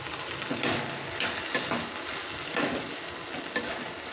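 Spatula stirring popcorn through sizzling butter and tomato ketchup in a pan on a gas stove. The steady sizzle is broken by about six sharp scrapes and taps of the spatula against the pan.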